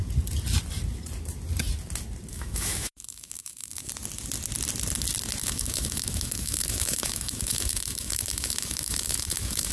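A machete chopping red chilies on a wooden board, a few dull knocks. After a short break, chicken gizzards and livers start sizzling in hot oil in a steel wok, a dense crackle that grows louder.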